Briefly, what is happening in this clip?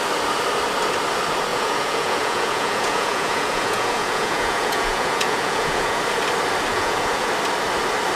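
Steady whirring noise of a fan-type blower running, with a few faint ticks.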